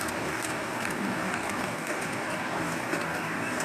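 A hand beating coarse-ground chana dal batter round and round in one direction against a steel plate: a continuous scraping and squelching with small clicks, whipping air into the batter to make it light.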